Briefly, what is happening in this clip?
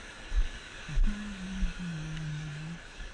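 Waves washing against the rocks of an ocean jetty, with wind buffeting the microphone in low thumps.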